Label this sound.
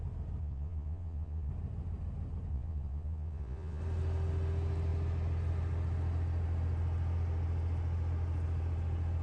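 engine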